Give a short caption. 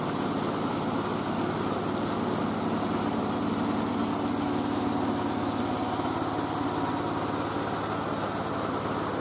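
Mobile rice-milling machine running steadily, its engine and milling mechanism giving an even, unchanging hum.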